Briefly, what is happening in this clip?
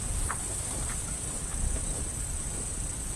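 Steady high-pitched drone of insects in the grass, with a low rumble and scattered faint rustles from walking through tall grass.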